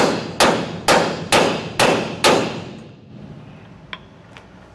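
Hammer blows on a trailer spring eye bolt, driving it through the leaf spring eye and the equalizer until the bolt's collar seats against the hanger. There are six metal-on-metal strikes about two a second, each ringing briefly, and they stop about two and a half seconds in.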